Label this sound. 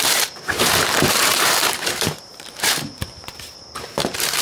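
rustling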